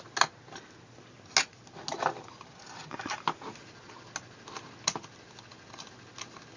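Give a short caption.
Irregular small clicks and taps of a screwdriver and the plastic housing of an EEW Nano electric spinning wheel, as the little screws holding its motor are undone and the motor is worked free.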